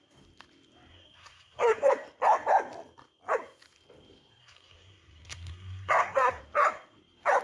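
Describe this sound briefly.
A dog barking in several runs of quick barks.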